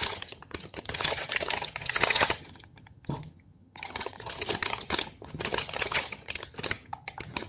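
Foil blind-box wrapper being torn open and crinkled by hand, crackling in two long spells with a short pause in between.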